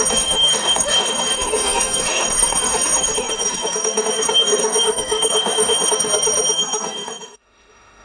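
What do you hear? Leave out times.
Temple bell rung rapidly and without pause during an aarti.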